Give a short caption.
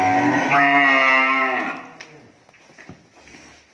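A cow mooing.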